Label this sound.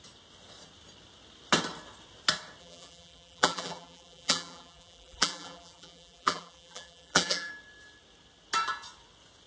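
ingot mould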